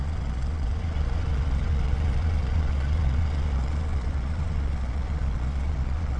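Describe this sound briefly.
Steady low rumble of a motor vehicle's engine and road noise heard from inside its cabin.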